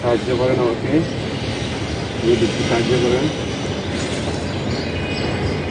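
Domestic pigeon cooing in two low, warbling phrases of about a second each, one near the start and one about halfway through, over a steady hum of city traffic.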